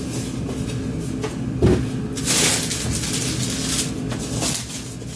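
Unpacking sounds: a cardboard box and a plastic-bagged mini fridge being handled, with one dull thump a little over one and a half seconds in, then rustling of the plastic bag.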